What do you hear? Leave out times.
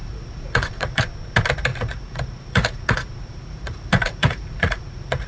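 Computer keyboard being typed on in irregular bursts of keystrokes with short pauses between them, as code is entered.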